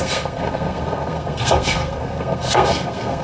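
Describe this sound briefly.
Kitchen knife chopping green pepper on a cutting board.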